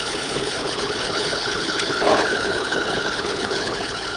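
Electric RC trail truck's motor and geared drivetrain whining steadily under load as it drags a weight-pulling sled on a chain over dirt. A short louder noise comes about halfway through.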